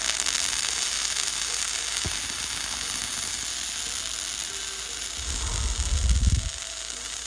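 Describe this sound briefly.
Vape coil being dry-burned on a rebuildable atomizer.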